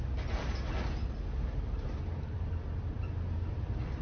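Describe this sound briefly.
Volvo B7TL double-decker bus on the move, heard from the upper deck: its straight-six diesel and the road give a steady low rumble.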